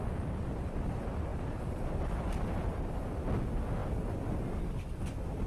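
Passenger train running over a sea bridge, heard from an open coach door: a loud, steady rumble of wind buffeting the microphone over the train's running noise. Two brief high clicks sound about two and four and a half seconds in.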